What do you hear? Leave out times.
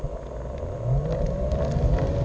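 Radio-controlled car driving over concrete and grass: a steady rumble from its tyres.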